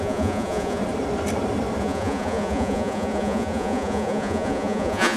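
Steady mechanical hum of room background, like a fan or ventilation, with a few short clicks near the end as the steel sphere half is handled.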